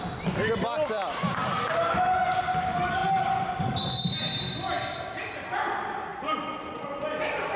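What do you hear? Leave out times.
Basketball game sounds echoing in a gym: a ball bouncing on the hardwood court and indistinct shouts from players and spectators.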